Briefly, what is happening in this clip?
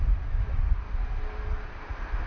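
Wind buffeting an outdoor microphone.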